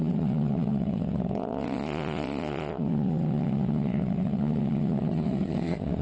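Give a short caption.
Yamaha motocross bike's engine, ridden hard around a dirt track: its pitch climbs and drops again and again as the throttle is opened and shut.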